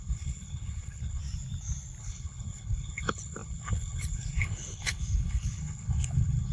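Macaques eating mango, a baby biting and sucking at a piece: scattered short wet smacking clicks over a steady low rumble and a constant high-pitched whine.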